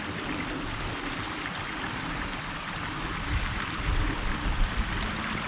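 Small moorland stream trickling steadily below, with a few soft low bumps about three and a half to four and a half seconds in.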